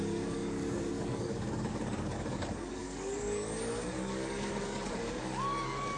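Sedan's engine revving hard and held at high revs while its rear tyre spins in a burnout, the revs climbing again about two and a half seconds in. Near the end the spinning tyre sets up a steady high squeal.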